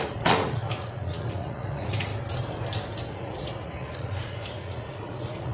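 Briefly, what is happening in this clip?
Mustard seeds crackling in hot oil in a kadai: scattered sharp pops over a faint sizzle, the first step of a tempering.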